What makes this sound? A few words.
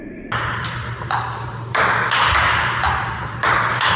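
table tennis ball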